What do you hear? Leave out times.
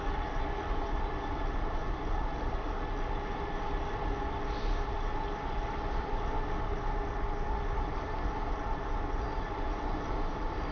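Steady, unchanging drone of the ride in motion.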